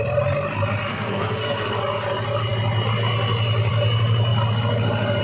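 JCB 3DX backhoe loader's diesel engine running steadily under working load, a low even pulsing hum with a steady high whine over it, growing slightly louder as the machine moves with a loaded front bucket.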